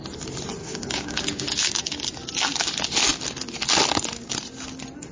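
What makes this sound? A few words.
foil wrapper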